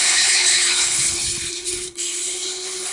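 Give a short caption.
Radio-controlled racing boats running flat out on the water, a loud high-pitched motor whine that grows louder as a boat comes close.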